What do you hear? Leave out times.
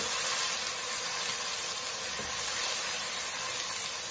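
A little water poured onto onions browned in hot oil.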